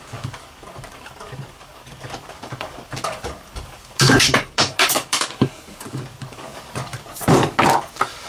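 Sharp metallic snaps and clicks as nippers bite through the hardened steel governor rod in an open engine crankcase: a cluster of loud snaps about halfway through and another sharp snap near the end.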